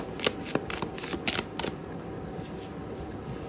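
A deck of tarot cards being shuffled by hand: a quick run of soft card snaps and slides for about two seconds, then only a few faint rustles.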